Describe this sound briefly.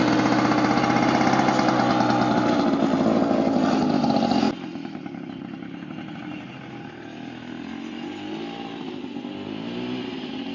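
Single-cylinder two-stroke engine of a 1954 Puch 125 RL scooter built into a cargo scooter, running loud and close with its pitch rising gently as it is ridden.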